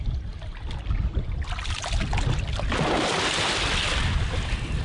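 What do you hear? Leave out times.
Wind buffeting the microphone and water washing against a drifting fishing boat's hull, with a steady low rumble.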